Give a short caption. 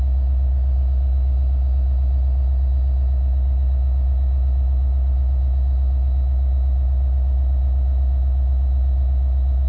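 EMD 710 two-stroke diesel engine of an SD70LC locomotive idling steadily after start-up, with a deep, even rumble.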